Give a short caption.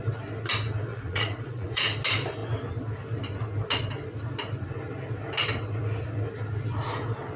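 A spoon clinking and scraping against a bowl and a burger mould as chickpea mixture is spooned in and shaped: scattered sharp taps, about ten in all.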